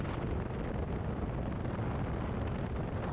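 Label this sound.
motorcycle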